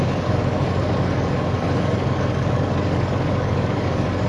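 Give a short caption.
Steady engine and tyre rumble of a car driving along a gravel road, heard from inside the cabin.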